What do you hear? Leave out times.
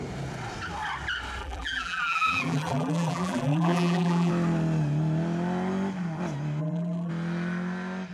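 Rally cars at full throttle racing past one after another, engines revving up and dropping with each gear change.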